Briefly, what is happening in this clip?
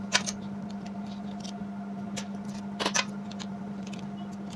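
Scattered light clicks and taps of hands working a USB port board loose from a bare laptop casing.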